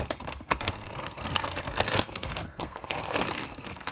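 Crinkling of a bag of foil-wrapped chocolates as hands rummage inside it: a dense run of irregular crackles throughout.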